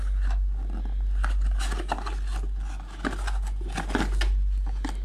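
Cardboard packaging being handled: a black inner box slid and pulled out of a white outer box, giving irregular scrapes, taps and rustles of cardboard. A steady low hum runs underneath.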